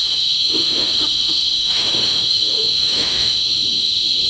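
A steady chorus of night insects, crickets trilling in one continuous high-pitched band without a break.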